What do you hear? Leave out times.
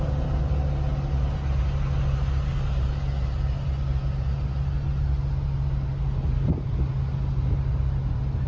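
Inside the cab of a 1979 Ford pickup on the move: the engine's steady low hum and road noise at cruising speed, with occasional knocks.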